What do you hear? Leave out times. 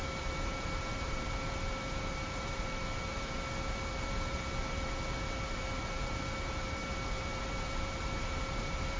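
Binaural-beat sine-wave track: several steady pure tones, some mid-pitched and some very high, held unchanging over a constant hiss of noise.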